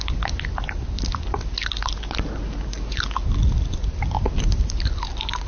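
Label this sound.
clicks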